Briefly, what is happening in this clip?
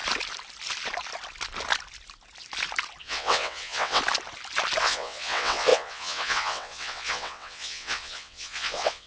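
Feet wading through a shallow stream: irregular sloshing and splashing of water with each step, continuing throughout.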